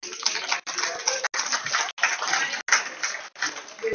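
Garbled, broken-up live-stream audio: a voice and room sound smeared into noise and cut by brief dropouts about every two-thirds of a second, the sign of a faulty audio feed.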